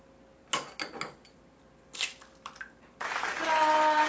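An egg knocked one-handed against the rim of a small stainless steel bowl and broken open: a sharp crack just under a second in, a few lighter taps after it, and another crack past the middle. Near the end a steady sound with a held tone comes in.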